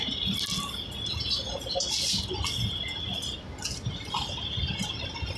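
Scattered light clicks, taps and scrapes from hand tools and buckets being worked on a deck surface during resin-and-sand coating, over a steady low rumble and a faint steady high whine.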